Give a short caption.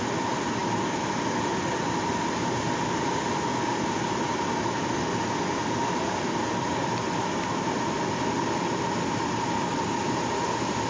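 Steady cabin noise inside a Boeing 737-800 on the approach: an even rumble of airflow and the CFM56-7B engines.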